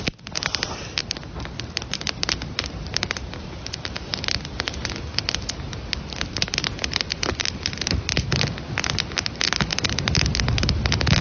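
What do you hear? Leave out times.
Wood campfire of stacked branches and logs burning, crackling with many sharp pops and snaps.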